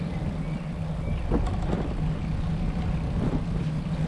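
Bicycle riding along a smooth asphalt bike path: steady low rumble of tyres and wind on the microphone, with a couple of light knocks or rattles about one and a half seconds in.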